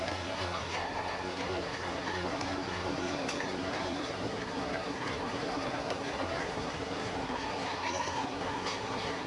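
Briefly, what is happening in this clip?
CFR 060-DA (Electroputere LDE 2100) diesel-electric locomotive moving along the station track towards the listener on a shunting move. Its twelve-cylinder Sulzer diesel engine runs steadily under the clatter of wheels over the rail joints, growing louder as it comes close.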